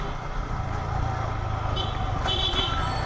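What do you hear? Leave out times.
Motorcycle riding through city traffic: a steady rumble of engine and wind.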